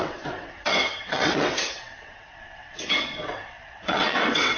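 Metal clinking and clattering from the thin steel legs and frame of a flat-pack side table being handled and fitted together. It comes in four short clusters of knocks with a brief ring after them.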